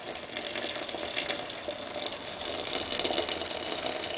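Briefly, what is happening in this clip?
Arzum Çaycı electric Turkish tea maker humming with the water on the boil.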